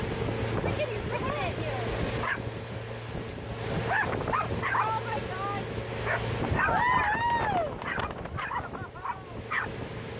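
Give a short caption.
Small dog barking and yipping repeatedly, over the steady hum of a motorboat's engine and the rush of its wake.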